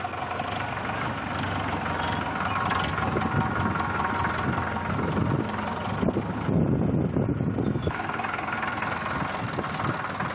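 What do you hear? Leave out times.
Sonalika tractor's diesel engine running steadily as the tractor drives over a worked field.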